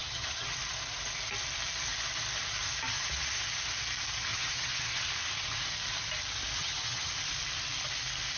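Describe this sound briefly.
Food sizzling in a hot frying pan.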